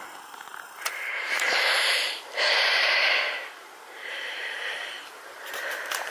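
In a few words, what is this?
breathing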